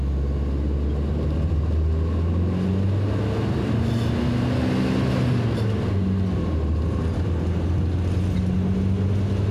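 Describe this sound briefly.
A bus engine heard from inside the passenger cabin.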